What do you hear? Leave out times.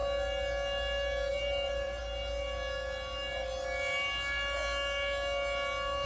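Hor Siro-drone outdoor warning siren sounding a steady tornado-siren alert tone of several pitches at once, its loudness slowly swelling and easing.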